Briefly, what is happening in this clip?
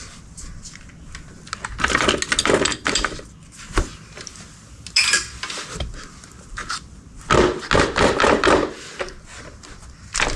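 Screwdriver working screws out of a plastic scooter body.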